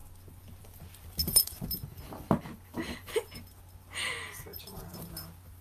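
A puppy moving about and sniffing out a hidden treat in a find-the-treat game, with scattered light clicks and knocks and a short breathy snuffle about four seconds in.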